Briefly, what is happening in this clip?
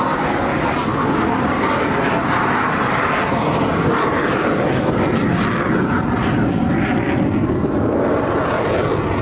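Avro Vulcan XH558's four Bristol Siddeley Olympus turbojets at display power, a loud sustained jet roar with wavering tones in it: the intake howl the Vulcan is known for.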